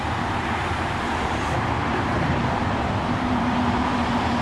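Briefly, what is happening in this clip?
Hitachi Zaxis 500LC excavator's diesel engine running steadily under load as it digs and swings, with the dump truck's diesel idling alongside.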